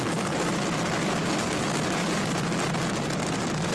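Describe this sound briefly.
Steady, dense rumbling noise at an even level, with no break or single bang.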